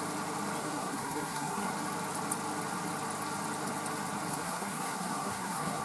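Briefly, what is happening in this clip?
Steady mechanical hum of running aquarium equipment, one unchanging drone made of several even tones.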